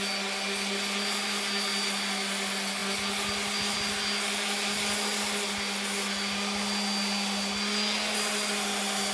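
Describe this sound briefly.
Electric random orbital sander running steadily against a carved wooden ball, a motor hum with a high whine over the rasp of the sanding pad. The pitch shifts slightly now and then.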